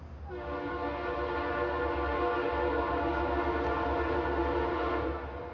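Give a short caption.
Double-stack intermodal freight train rolling past close by with a rumble and rhythmic wheel clatter.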